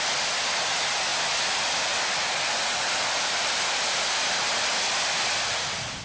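Rolls-Royce Avon turbojet of a BAC Lightning F.6 running at a static ground run, a loud, steady rush of jet noise; only one of the two engines is running and there is no afterburner. It cuts off suddenly near the end, leaving a quieter low rumble.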